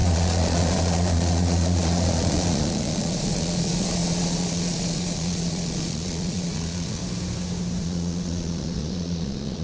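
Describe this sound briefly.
High-pressure water jets of a Mark VII ChoiceWash XT touchless car wash blasting the car, heard from inside the cabin as a loud hiss over a pulsing low rumble.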